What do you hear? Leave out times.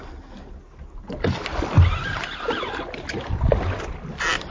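Water and wind noise around a small fishing boat at sea, in irregular surges with low thumps, like waves slapping against the hull.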